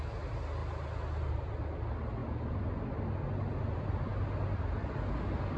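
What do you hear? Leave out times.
Road traffic in a tunnel: a steady low rumble of passing vehicles echoing off the tunnel walls.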